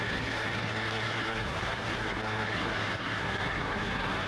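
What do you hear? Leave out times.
Kubota diesel tractor engine running while the tractor drives.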